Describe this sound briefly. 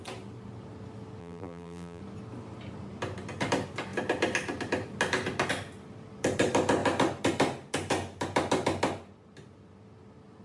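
Hand tools worked on the sheet metal of a car's A-pillar during dent repair.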